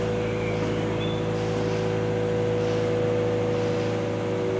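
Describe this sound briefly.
Mobile crane's diesel engine running while it lifts a rail wheelset.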